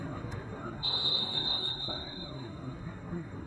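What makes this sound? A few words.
whistle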